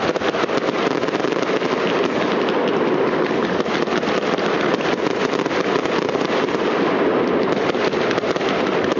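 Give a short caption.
Professional aerial fireworks display: a dense, unbroken barrage of shell bursts and crackling, many rapid bangs overlapping one another.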